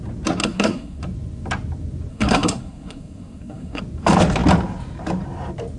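Plastic clicks and clacks of a Lexmark MS82x-series printer's fuser being unlatched and pulled out: a few clicks as the blue locking levers are turned, another clack about two and a half seconds in, and the loudest knocks about four and a half seconds in as the fuser unit slides out of its bay.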